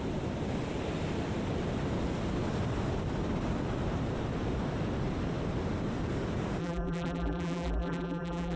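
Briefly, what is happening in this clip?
Open-sea ambience: waves washing on the water as a continuous, even rush, swelling slightly a few times.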